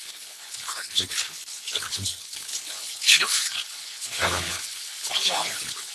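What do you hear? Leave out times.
MiniBox Plus FM ghost box sweeping through radio stations: steady crackling static hiss full of rapid clicks, with brief chopped-up fragments of broadcast voices cutting in and out.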